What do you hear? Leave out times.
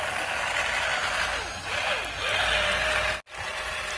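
Baby chickens peeping.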